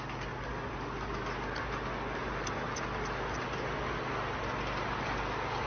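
Miniature ride-on garden train running along its track with passengers aboard: a steady mechanical hum and rumble, with a few faint light ticks.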